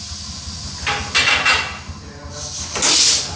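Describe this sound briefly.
Large antique tractor engine at a cold start.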